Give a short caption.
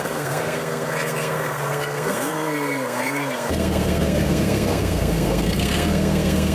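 Boat engine running, its speed rising and dipping several times.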